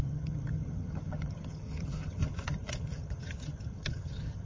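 Fillet knife working along the skin of a raw fish fillet on a wooden cutting board: a few short clicks and light scrapes, with a low steady hum in the first half.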